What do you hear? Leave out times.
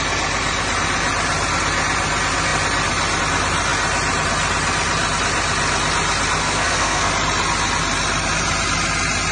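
Diesel engine of a Wirtgen W 100 F cold milling machine running steadily at idle, heard up close in the open engine bay.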